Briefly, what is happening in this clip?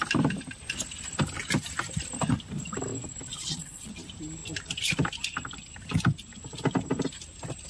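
Water dripping and splashing with scattered irregular clicks and knocks from a small boat as a baited crab line is hauled in by hand.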